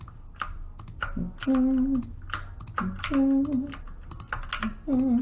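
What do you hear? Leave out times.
Quick clicking of a computer keyboard and mouse throughout.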